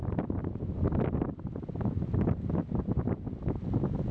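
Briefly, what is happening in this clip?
Wind buffeting the microphone in uneven gusts, with small waves washing onto the shore.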